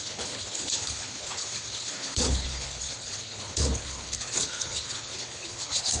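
Small knife cutting a whole minstrel sweetlips into steaks on a wooden cutting board: light scraping and clicking of the blade through the fish, with two sharp knocks of the knife on the board about two and a half and four seconds in.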